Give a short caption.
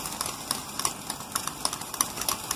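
A metal fork beating egg yolks and grated Parmesan in a glass bowl.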